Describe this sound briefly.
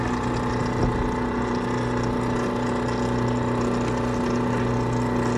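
Toy play sink's small electric water pump running steadily with a hum, water trickling from the plastic faucet.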